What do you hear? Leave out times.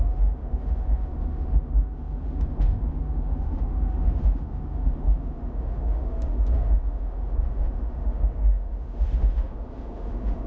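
Inside the cabin of an Ineos Grenadier on the move: deep road and tyre rumble with the hum of its 3.0-litre BMW B58 straight-six petrol engine running, and a few light clicks from the cabin.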